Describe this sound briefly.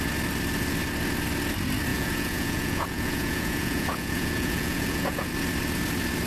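Pressure washer running steadily while a rotary surface cleaner sprays block paving: a constant drone with a high whine held over it and a hiss of water spray.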